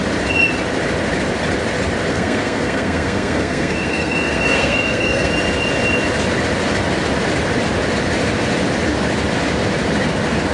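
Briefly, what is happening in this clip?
Freight cars rolling past with a steady rumble and clatter of wheels on rail.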